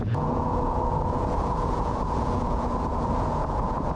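Jet boat engine and water-jet drive running steadily under way: a loud, even drone with a few steady tones over a rush of noise.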